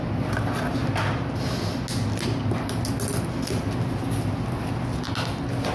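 Clear plastic wrap being peeled and crumpled off a book by hand, crinkling in a string of sharp, irregular crackles, the loudest about four and a half seconds in.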